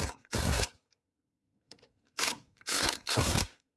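Cordless impact wrench hammering in short bursts as it tightens the brake caliper's slide pin bolts: two bursts, a pause, then three more.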